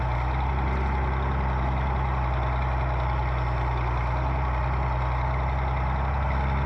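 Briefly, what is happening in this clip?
Oliver 1650 tractor's six-cylinder diesel engine running under load through mud.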